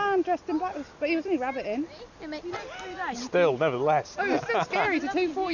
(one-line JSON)
{"title": "Efford Walk Two: Rabbiting man - Rabbiting man", "date": "2010-09-24 16:30:00", "latitude": "50.39", "longitude": "-4.10", "altitude": "82", "timezone": "Europe/London"}